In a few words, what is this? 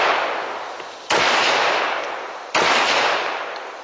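pistol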